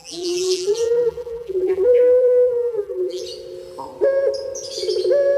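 A puter pelung (Barbary dove, Streptopelia risoria) cooing: a run of long, drawn-out coos, each held note stepping up or down in pitch, about five in a row.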